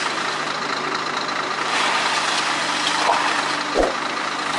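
Vehicle engine running steadily under a steady hiss, with a short knock about four seconds in.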